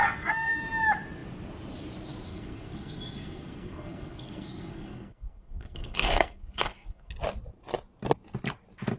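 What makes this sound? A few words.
rooster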